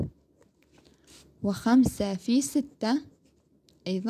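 A pen writing numbers on paper, faint scratching strokes in the pauses, with a woman speaking briefly in the middle.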